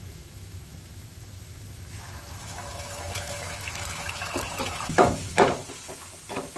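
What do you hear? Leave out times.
A metal spatula clinks and scrapes against a stainless steel frying pan as vegetables are stir-fried, with oil sizzling underneath.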